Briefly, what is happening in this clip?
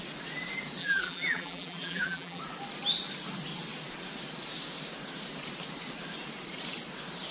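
Forest ambience: insects trill steadily at a high pitch, and over them come scattered short chirping bird calls, some as quick falling notes in small clusters.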